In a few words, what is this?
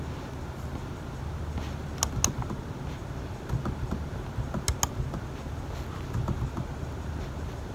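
laptop keyboard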